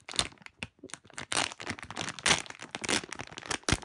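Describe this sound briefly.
Clear plastic packaging bag crinkling as it is handled and pulled open.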